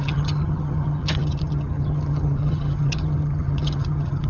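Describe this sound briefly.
Scattered small clicks and scrapes of gloved fingers digging packed, oil-soaked sawdust out of a pole saw's plastic sprocket cover, over a steady low engine hum.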